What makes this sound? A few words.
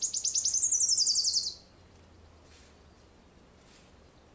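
songbird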